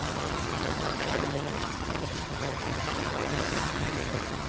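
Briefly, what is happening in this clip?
Sea surf washing against shore rocks, with wind blowing across the microphone in uneven gusts and an occasional short knock.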